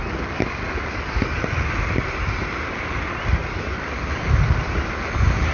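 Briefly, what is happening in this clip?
Steady rain on a wet road, with cars passing and their tyres hissing through the water.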